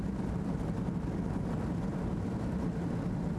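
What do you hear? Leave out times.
Steady cabin noise inside an Airbus A330 climbing just after takeoff: a constant low rumble of the jet engines and rushing air, with a faint steady hum.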